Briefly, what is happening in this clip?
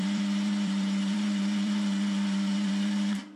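BL250D bench lathe running during a thread-cutting pass, a steady motor hum with gear whine.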